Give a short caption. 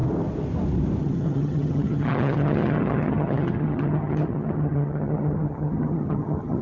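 Thunderstorm: continuous rumbling thunder over a steady wash of rain.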